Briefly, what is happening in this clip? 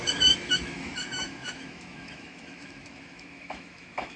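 A train passing along the platform.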